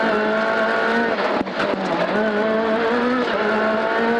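Ford Fiesta WRC's turbocharged four-cylinder rally engine at full throttle, heard from inside the cabin, its pitch rising slowly as it pulls along a straight, with a quick upshift about one and a half seconds in.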